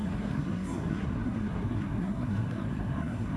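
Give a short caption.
Boeing 737-800's CFM56-7B jet engines and rushing airflow heard inside the passenger cabin as a steady, deep roar with a low hum.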